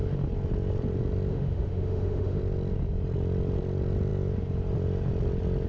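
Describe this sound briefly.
Small dirt bike's engine running at a steady cruising speed.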